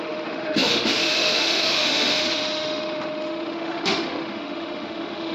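Automatic high-frequency PVC welding machine working through a cycle over a steady hum. About half a second in there is a sharp clack, then a long hiss of air that fades over about two seconds. Another clack with a short hiss comes about three and a half seconds in.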